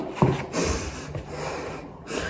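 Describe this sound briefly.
A person breathing out hard several times, with a few soft knocks and rustles of movement.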